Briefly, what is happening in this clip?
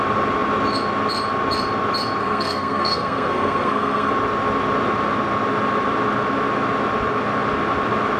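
Lodge & Shipley engine lathe running steadily at low speed with a constant whine.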